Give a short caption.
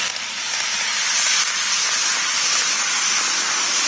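N-gauge model trains, a Kintetsu 80000 series Hinotori and a 23000 series Ise-Shima Liner, running on TOMIX super-elevated plastic track: a steady, hissing rumble of small wheels on rail and motor drive.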